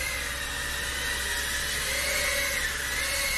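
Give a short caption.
Small FPV racing quadcopters in flight: their motors and propellers make a steady whining buzz, and the pitch wavers up and down as the throttle changes.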